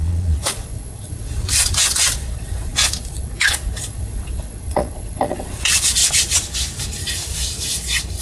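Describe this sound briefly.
A tabletop being wiped by hand, with long stretches of rubbing strokes across the surface between bouts of clicks and rustles from handling small items.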